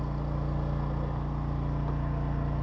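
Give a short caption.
Steady engine drone aboard an electrofishing boat, holding one even pitch throughout.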